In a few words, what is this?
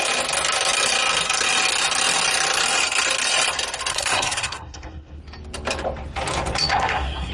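cant hook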